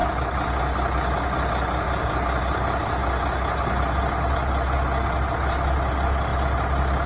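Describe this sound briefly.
Diesel engine of a 1993 Ford LS8000F dump truck idling steadily.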